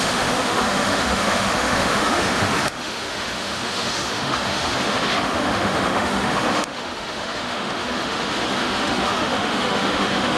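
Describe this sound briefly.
Heavy diesel construction machinery running steadily.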